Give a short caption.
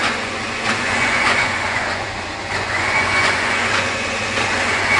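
Océ Arizona 350 XT UV flatbed printer running, its print carriage sweeping back and forth over the bed.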